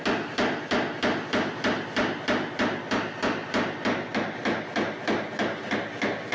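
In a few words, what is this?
tap-down tool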